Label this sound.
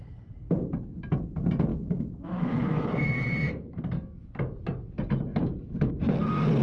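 cargo strap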